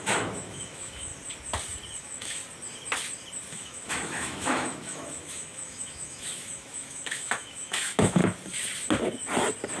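Crickets chirping steadily in a high, even pulse of about four chirps a second. Over it come footsteps and handling noises, with a few sharp knocks about eight and a half seconds in, the loudest sounds here.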